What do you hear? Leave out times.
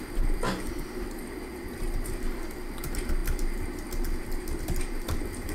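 Typing on a computer keyboard: irregular key clicks as a short command is entered.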